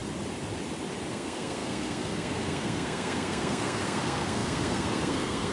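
Ocean surf washing in over the sand: a steady rush of breaking waves and foam, a little louder in the second half.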